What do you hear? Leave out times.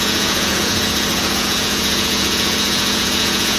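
A steady mechanical drone, like a motor running, unchanging throughout.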